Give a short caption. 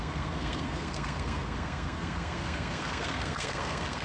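Stream water running steadily.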